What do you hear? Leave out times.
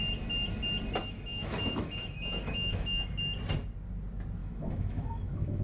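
Tram halting at a stop: its motor whine falls away as it comes to a standstill, with a steady low rumble underneath. The doors knock and slide open.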